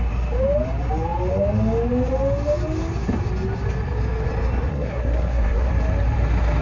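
A 207 series electric commuter train pulling away, heard from the driver's cab: its traction inverter and motors give a whine of several tones that climb steadily in pitch for a few seconds as it accelerates. A steady low running hum lies under it, and a single click sounds about halfway through.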